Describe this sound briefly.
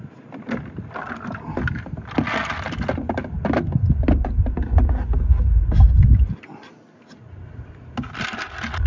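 Ice cubes clinking and rattling as they are scooped out of a portable ice maker into a metal enamel mug, with the clatter of the ice maker's plastic basket, scoop and lid being handled. The sound is a string of irregular clicks and knocks, with stretches of low rumble from handling.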